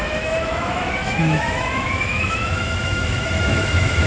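Kintetsu electric train pulling away from a station platform. Its motors give a whine that rises steadily in pitch as it gathers speed, over a low rumble of the wheels that grows louder.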